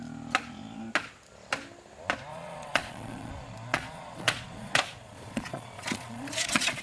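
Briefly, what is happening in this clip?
Hand-tool strikes on building work.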